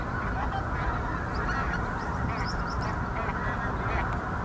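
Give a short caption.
A large flock of geese honking, many calls overlapping in a steady chorus, with single louder calls standing out now and then.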